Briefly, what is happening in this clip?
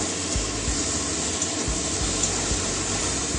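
Dried shrimp sizzling as they fry in spiced onion masala in a steel kadai, stirred by a steel spatula scraping the pan.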